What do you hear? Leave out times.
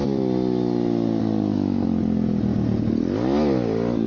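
125cc dirt bike engine revving under throttle while riding.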